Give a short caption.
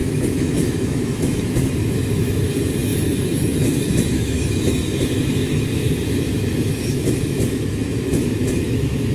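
ONCF electric locomotives and passenger coaches rolling slowly past.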